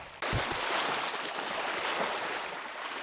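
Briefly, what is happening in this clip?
Small lake waves lapping on a sandy shore.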